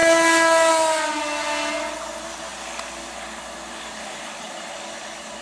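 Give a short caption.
Diesel multiple unit train's horn blasting loud as the train runs close by, its pitch sagging slightly as it passes.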